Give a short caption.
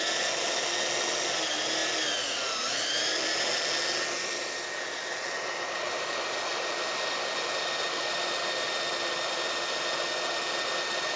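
Makita 9403 4x24-inch belt sander switching on and spinning up with a rising whine.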